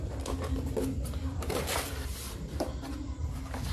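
Corrugated cardboard box opened by hand: a few knocks and clicks, with a longer scraping rustle about two seconds in as the lid flap comes free, then power cables inside are handled.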